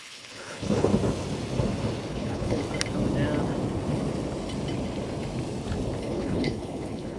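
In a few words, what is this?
thunderstorm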